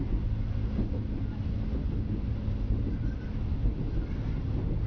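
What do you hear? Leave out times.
Inside an ex-Tokyu 8000 series electric commuter train: a steady low electrical hum over a constant rumble, with no rise or fall in pitch.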